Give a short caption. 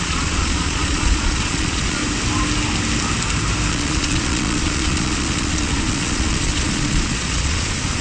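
Heavy rain pouring steadily.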